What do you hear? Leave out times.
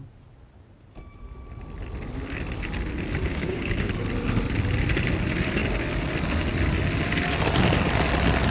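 LEGO Power Functions train running on plastic track, heard from a camera riding on the train: a steady clatter of wheels and track with a faint hum from the motors.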